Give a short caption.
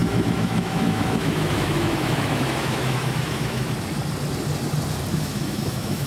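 Glastron 185 motorboat's engine running steadily under way, a low hum, mixed with the rush of wind and churned water.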